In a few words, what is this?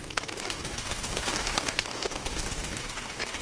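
bird wings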